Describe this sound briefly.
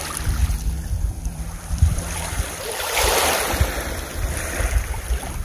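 Small waves lapping onto a pebble beach.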